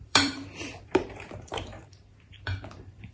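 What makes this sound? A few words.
spoon and bowl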